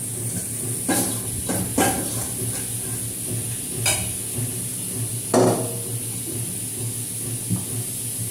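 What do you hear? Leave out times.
Spoon scraping and knocking against a stainless steel kadai as cooked sabudana khichdi is scooped out, with about half a dozen separate metal clinks.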